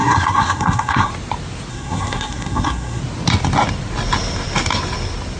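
A spoon stirring sticky slime of glue and activator in a bowl: faint, irregular clicks and taps, a little louder about a second in and again around three and a half seconds in.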